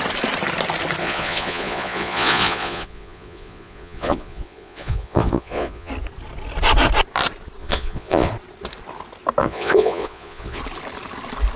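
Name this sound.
running water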